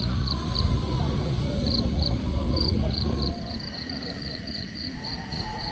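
Crickets chirping, high and evenly spaced: short runs at first, then steady at about four chirps a second. Under them, distant voices and a low rumble fade out about three and a half seconds in.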